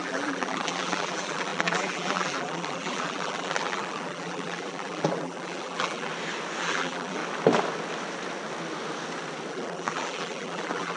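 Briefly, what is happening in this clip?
Ice hockey skates scraping and carving on outdoor rink ice in a steady wash.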